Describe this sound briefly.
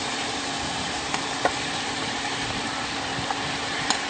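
Pork trotter pieces sizzling in hot oil in a frying pan with onions, with scattered clicks and scrapes of a spatula stirring them.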